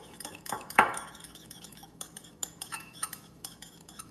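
Small metal spoon stirring a dry spice rub in a ceramic bowl: gritty scraping and repeated light clinks of metal on the bowl, with one louder ringing clink about a second in.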